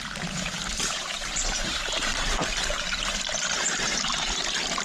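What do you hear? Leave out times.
Water trickling and splashing through a beaver dam of mud and sticks: a steady, fluctuating run of water with scattered short clicks.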